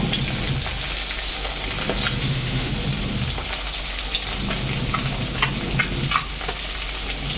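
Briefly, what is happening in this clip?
Fish pieces sizzling and spattering as they shallow-fry in hot mustard oil in an iron kadhai, with scattered pops. Now and then a metal spatula scrapes and taps against the pan as the pieces are turned.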